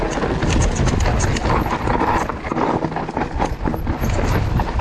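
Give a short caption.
Mountain bike descending a rocky trail: a dense, irregular clatter of tyres over loose stones and the bike rattling over bumps.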